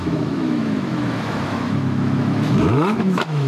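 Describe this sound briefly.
Lamborghini Huracán LP610-4's 5.2-litre V10, in Strada mode, revved repeatedly in neutral while parked.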